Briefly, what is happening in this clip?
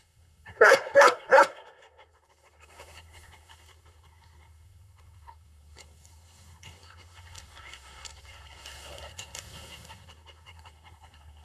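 Young long-coated German Shepherd barking in short runs of two or three sharp barks.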